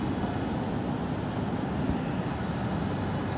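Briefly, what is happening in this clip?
Steady rumble of an MRT train moving on the line.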